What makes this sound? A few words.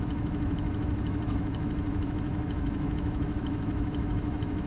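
motor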